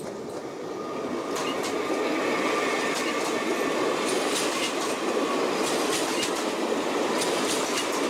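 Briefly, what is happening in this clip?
Koleje Śląskie 22WEd (Pesa Elf) electric multiple unit running past the platform: a rolling rumble with a steady whine builds up, and the wheels click over rail joints in quick runs. It fades as the train moves off.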